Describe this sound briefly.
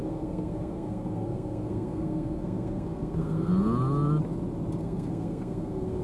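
Car engine and road noise heard from inside the cabin while driving slowly: a steady low hum and rumble.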